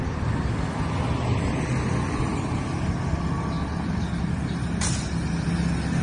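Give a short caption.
Roadside traffic: a steady low road noise.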